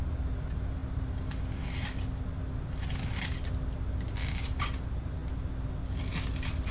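Fillet knife cutting along the back of a whole yellowtail snapper on a plastic cutting board: short scraping strokes, a few spread out, then several in quick succession near the end, over a steady low hum.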